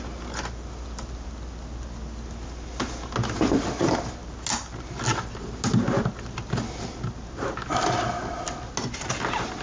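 Scattered plastic clicks and taps of a 2.5-inch SSD in a rubber sleeve being pushed into its connector in a laptop drive bay and of its flat ribbon cable being handled, with two sharper clicks in the middle.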